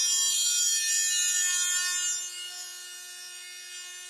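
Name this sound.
router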